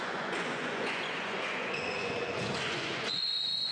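Spectator and player noise in a sports hall, then about three seconds in a referee's whistle blows one long, steady blast.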